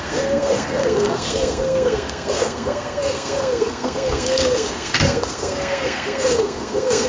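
Domestic hens making soft, low contented murmuring calls: a steady run of short, faint notes, about two or three a second. A single sharp click about four and a half seconds in.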